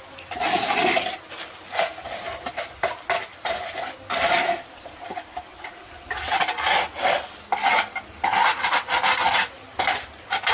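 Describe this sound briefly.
Wooden hand float rubbing and scraping over wet, freshly poured concrete in repeated strokes as the floor is smoothed.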